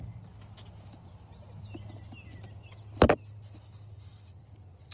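One loud, sharp knock about three seconds in, over a low steady hum of the phone being carried, with a few faint chirps just before the knock and a small click near the end.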